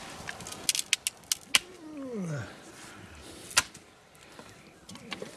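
Dry sticks cracking as firewood is snapped by hand: a quick run of sharp snaps between a half and one and a half seconds in and one more about three and a half seconds in. Two low calls that fall in pitch come at the start and about two seconds in.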